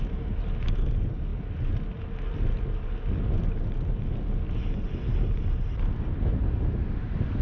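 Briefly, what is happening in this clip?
Wind buffeting the microphone of a GoPro action camera on a moving bicycle, a steady low rumble mixed with road noise.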